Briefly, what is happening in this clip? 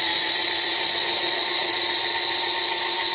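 Kingblue 13 mm brushless cordless drill running steadily under load, boring into a wooden log with a spiral auger bit.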